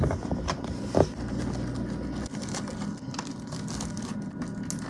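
Plastic food-storage box having its snap-on lid pressed shut, with a few sharp clicks, the loudest about half a second in. Then a plastic bag of muffins rustles and crinkles as it is handled.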